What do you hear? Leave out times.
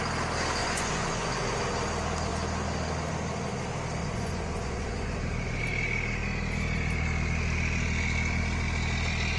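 Cummins diesel engine of a 2002 Blue Bird transit bus idling steadily.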